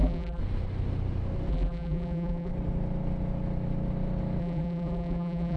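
2020 Indian Scout Bobber Twenty's V-twin engine running steadily while the motorcycle is ridden.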